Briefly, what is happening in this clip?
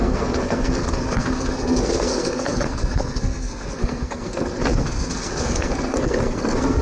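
Hardtail mountain bike riding fast down a dirt trail: steady wind rush over the camera microphone and tyre noise on dirt, with frequent knocks and rattles from the bike over bumps.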